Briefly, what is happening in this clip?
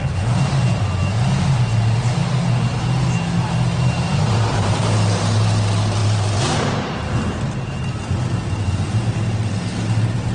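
A monster truck's engine revving hard while the truck spins donuts.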